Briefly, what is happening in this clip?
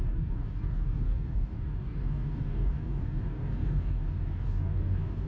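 Steady low rumble of an all-wheel-drive car driving, heard inside the cabin: engine and tyres on a snow-covered road.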